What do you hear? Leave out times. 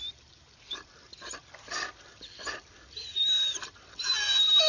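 Great Dane vocalizing.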